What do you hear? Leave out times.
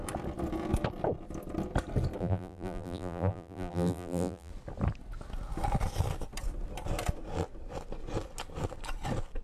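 Raw purple napa cabbage being bitten and chewed: many crisp crunches in quick, irregular succession.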